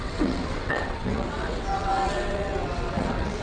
義成黃昏市場, Taiping Dist., Taichung City - dusk market
in the dusk market, Traffic sound, vendors peddling, Binaural recordings, Sony PCM D100+ Soundman OKM II